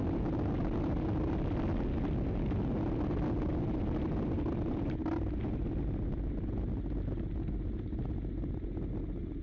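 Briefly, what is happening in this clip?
Honda NC700's parallel-twin engine running at a steady pitch as the motorcycle rides a gravel track.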